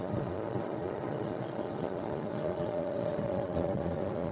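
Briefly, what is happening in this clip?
Electric dirt bike's motor whining under wind and road noise rushing over the microphone while riding. The whine holds steady.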